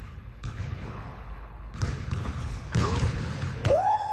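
Basketball dribbled on an indoor court: several sharp, echoing bounces at an uneven pace. Near the end come high squeaks of sneakers on the court floor.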